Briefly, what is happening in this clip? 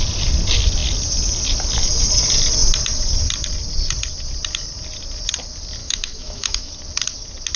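Cicadas buzzing in summer trees, over low wind and riding rumble on the microphone.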